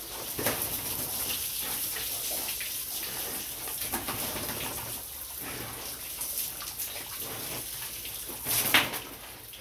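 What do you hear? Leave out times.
Water spraying from a hose onto pigs and a wet concrete pen floor.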